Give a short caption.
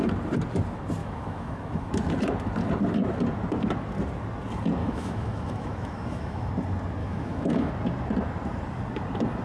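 Irregular clunks, knocks and rattles of hands working on an old pickup's open door and its door panel, with no steady rhythm.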